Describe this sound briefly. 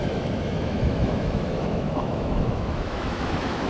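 Steady rushing of river water, with wind buffeting the microphone in a fluttering low rumble.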